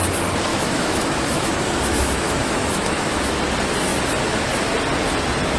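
Steady outdoor noise of traffic on an elevated highway overhead: an even hiss over a low rumble, with no distinct events.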